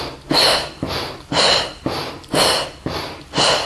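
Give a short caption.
A woman breathing hard and rhythmically from exertion during a brisk walking workout.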